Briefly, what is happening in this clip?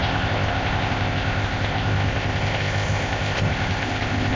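John Deere 3025E compact tractor's three-cylinder diesel engine running steadily under work.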